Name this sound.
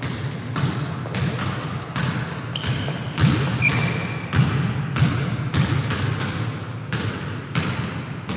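basketball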